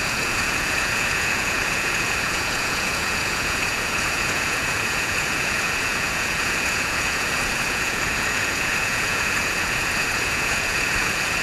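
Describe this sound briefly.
Steady rush of a river riffle, water tumbling white over rock ledges.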